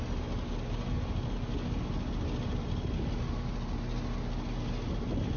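Outdoor heat pump unit running in cooling mode, filmed up close: a steady low compressor hum under the rush of the condenser fan.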